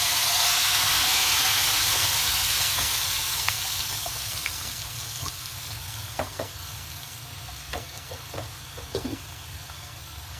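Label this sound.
frying food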